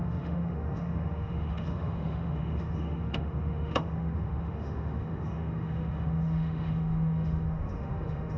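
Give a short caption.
Sharp clicks and knocks of a rubber AC belt and metal pulley parts as the belt is worked over the harmonic balancer and AC compressor pulley by hand.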